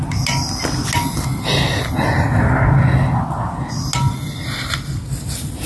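A small black-powder cannon's fuse burning down toward the charge with a faint hiss, after a few sharp clicks as it is lit near the start; one more click comes about four seconds in.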